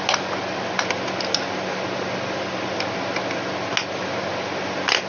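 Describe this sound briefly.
Scattered sharp clicks and taps from a small screwdriver and the plastic casing of a pop-it speed push game console as the screw on its back cover is worked, over a steady hiss.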